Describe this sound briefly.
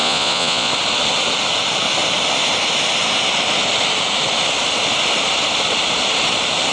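Läubli Elfenzauber conic ground fountain (Vulkan) burning with a loud, steady, even hiss as it sprays gold sparks.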